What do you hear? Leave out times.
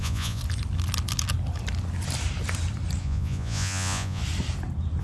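Cat eating cat food: a run of irregular small clicks and short crunches as it bites and chews, over a steady low hum.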